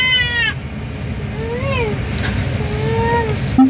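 An infant crying in a car seat inside a moving car: a long wail that breaks off less than a second in, then shorter rising-and-falling whimpering cries, over a steady road rumble. A short knock comes just before the end. The baby cries on car rides because she cannot stand them.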